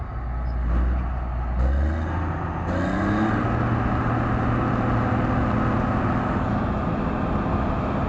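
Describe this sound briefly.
John Deere 9880i STS combine harvester running while harvesting corn with a Geringhoff Rota-Disc header.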